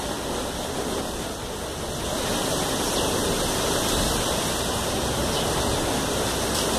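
Steady rushing outdoor background noise with a few faint ticks.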